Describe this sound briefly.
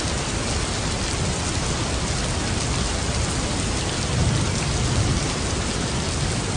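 Steady heavy rain with low rolls of thunder.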